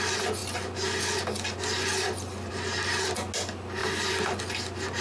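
Metal file rasping back and forth on a guitar fret, in repeated short strokes. The fret's sides are being beveled to dress out dents and bring it to a point at the top, without taking height off the fret.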